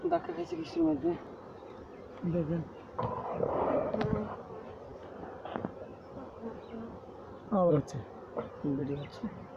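Honey bees buzzing around open hives, with single bees passing close by in short buzzes that slide in pitch; the loudest pass comes near the end.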